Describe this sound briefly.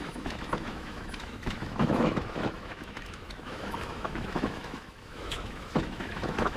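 Mountain bike descending a rough dirt trail.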